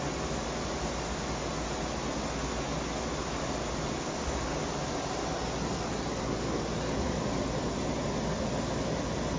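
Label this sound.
monorail car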